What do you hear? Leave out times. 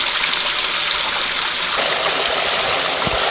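A small forest stream, its water running well with a steady rush.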